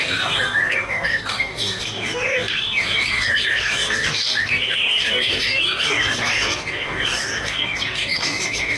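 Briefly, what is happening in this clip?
White-rumped shamas (murai batu) singing, many birds at once in a dense, overlapping tangle of rapid whistles and chirps.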